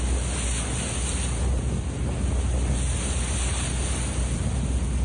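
Wind buffeting the microphone on a moving tour boat, with a steady low rumble and the rush of water along the hull.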